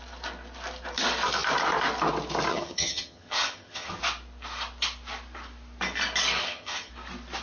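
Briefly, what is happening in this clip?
Steel wire rack being clipped to size and handled.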